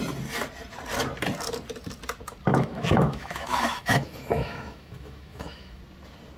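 Handling noise on a wooden model boat hull: irregular rubbing and scraping with a few light knocks for about five seconds, loudest about two and a half seconds in, then quiet room tone.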